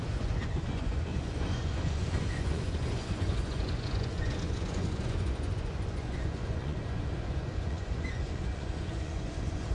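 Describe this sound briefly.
Freight train of open hopper cars rolling past with a steady heavy rumble.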